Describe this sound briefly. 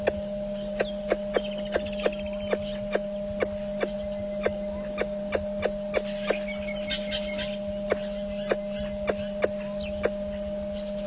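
Steady electrical hum carrying two constant tones.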